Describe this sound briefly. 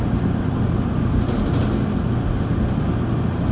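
Seoul Metro Line 2 subway train running along the track, heard from inside the car: a steady rumble of wheels on rails.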